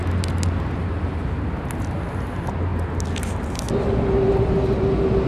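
A butter block unwrapped and cut with a knife on a wooden board: a few sharp crackles and clicks over a steady outdoor hum. About three and a half seconds in, a steady droning tone sets in and holds.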